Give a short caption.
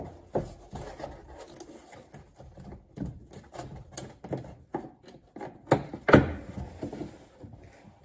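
Irregular plastic clicks, knocks and scraping as a flat-blade screwdriver pries push-pin clips out of a Lexus RX350's plastic engine undercover.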